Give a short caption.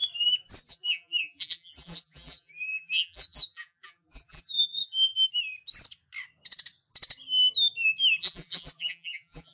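Male hill blue flycatcher (sulingan gunung) singing continuously. It pours out fast, varied whistled phrases of rising and falling notes, with only brief pauses between runs.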